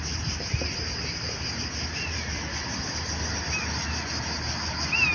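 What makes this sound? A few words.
insects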